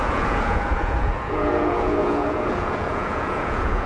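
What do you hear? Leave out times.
Amtrak Silver Meteor passenger train passing through a railroad interlocking at about 25 mph. Its diesel locomotive sounds its horn.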